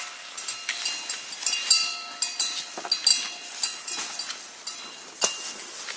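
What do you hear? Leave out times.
Irregular metallic clinks with short ringing tones, over rustling and scraping noise.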